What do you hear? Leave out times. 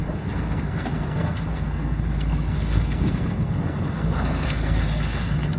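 Fishing boat's engine running steadily at idle, with wind buffeting the microphone and water splashing alongside the hull as a hooked mahi-mahi thrashes at the surface.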